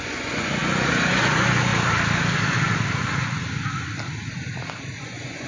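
A motor vehicle passing: its engine rumble swells about half a second in and fades away over the next few seconds.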